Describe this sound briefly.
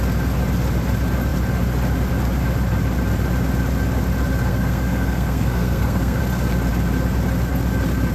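Holder orchard tractor's engine running steadily while mowing weeds, with a thin steady whine above the engine note.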